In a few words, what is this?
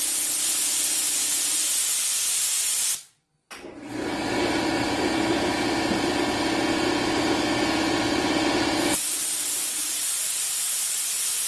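safety valve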